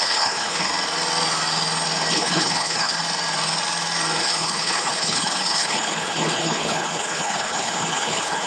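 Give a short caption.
Milling machine taking a facing cut with a rotating milling cutter across the top of a cast steam chest for a model traction engine: a steady cutting noise over the constant hum of the motor.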